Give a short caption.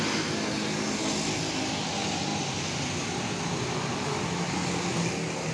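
Street traffic: motorcycle and car engines running and passing over a steady wash of road noise.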